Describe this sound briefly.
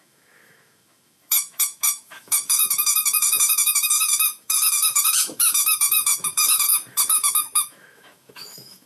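Small rubber duck squeaky toy squeezed over and over in quick runs, a high piping squeak with a fast pulsing rhythm.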